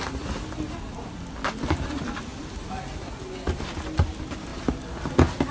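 Kittens wrestling and pouncing on a sheet-covered bed: irregular soft thumps and pattering of paws and bodies on the fabric, the loudest thump near the end.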